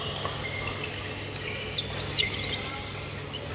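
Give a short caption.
Badminton rally in a large echoing sports hall.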